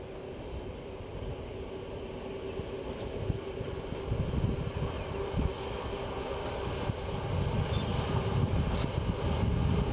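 Queensland Rail 2800 class diesel locomotive hauling a loaded ballast train: steady engine drone with a constant tone and a low rumble, growing louder as the train draws nearer.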